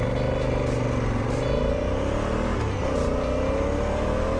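Honda CRF1000 Africa Twin's parallel-twin engine pulling away and accelerating. Its pitch climbs and drops back with an upshift about one and a half seconds in and again about three seconds in, then climbs once more.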